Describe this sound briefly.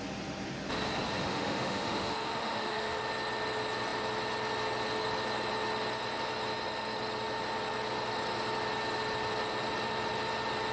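Swabbing unit's engine and machinery running steadily.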